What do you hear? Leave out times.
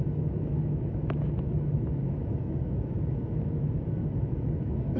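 Jet airliner cabin noise at a window seat on approach: the steady low rumble of the engines and airflow.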